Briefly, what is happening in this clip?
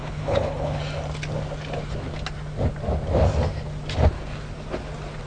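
A few short dull knocks.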